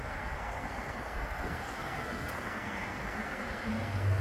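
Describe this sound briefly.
Bombardier Flexity 2 tram running in on the track: a steady electric motor hum, sharp clicks of the wheels over rail joints, and a faint high wheel squeal, over wind on the microphone.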